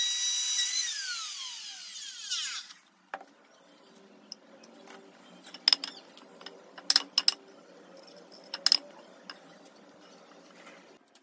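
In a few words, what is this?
router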